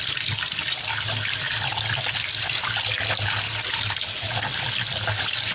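Tap water running in a steady stream, splashing over a metal wristwatch and a hand into a ceramic washbasin.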